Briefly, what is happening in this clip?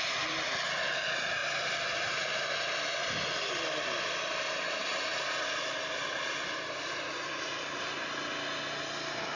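Radio-controlled scale Bell Jet Ranger model helicopter running, with a steady whine from its rotors and drive and a constant high tone over it. The pitch glides a couple of times as it lifts off and flies.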